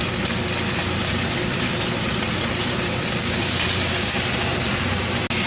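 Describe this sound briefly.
Fat sizzling in a hot frying pan: a steady hiss with fine crackle.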